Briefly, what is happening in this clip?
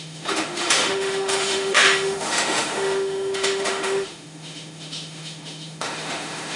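Old inkjet printer mechanism rebuilt as a target changer, cycling paper target cards: sharp clicks and clacks from the feed rollers and carriage.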